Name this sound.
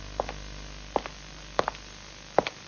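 knocks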